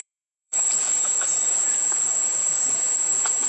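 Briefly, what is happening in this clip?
Steady high-pitched insect drone.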